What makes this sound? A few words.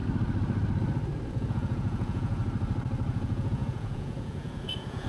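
motorcycle engine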